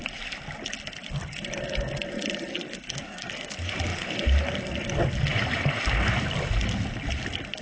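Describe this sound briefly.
Water sloshing and gurgling around a snorkeller's GoPro, with uneven low rumbles and splashes.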